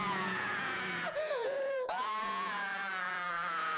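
A man screaming into a close studio microphone. One long held scream, a brief wavering lower cry about halfway, then a second long scream that drops in pitch as it ends.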